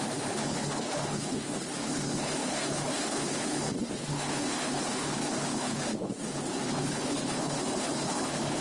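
Motorboat engine running steadily at cruising speed, with water rushing and splashing past the hull. The hiss dips briefly twice, about 4 and 6 seconds in.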